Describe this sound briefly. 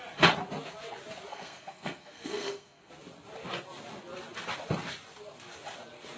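Muffled, indistinct voices of people talking out of view, with scattered knocks and clicks.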